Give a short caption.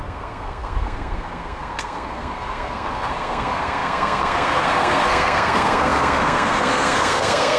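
A tram running through city street traffic.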